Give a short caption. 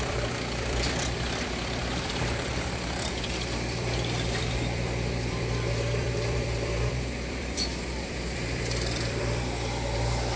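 Heavy diesel engine running steadily with a deep hum, with a few sharp knocks along the way.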